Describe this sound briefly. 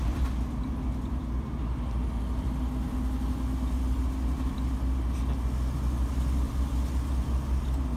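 Inside a Scania N230UB OmniCity single-deck bus on the move: the diesel engine's steady low drone mixed with road and body noise.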